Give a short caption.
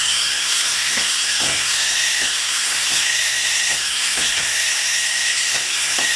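A VEX robot's flywheel ball shooter spins up with a rushing whoosh and a slowly rising whine.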